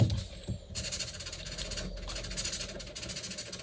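A sharp click, then a fibre-tipped Caran d'Ache Fibralo pen scrubbing back and forth on paper for about three seconds as a colour swatch is filled in: a faint, steady, scratchy hiss.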